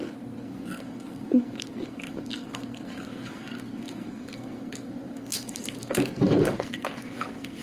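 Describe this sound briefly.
Crunching and chewing of a spicy habanero Takis rolled tortilla chip, a run of small, sharp crunches.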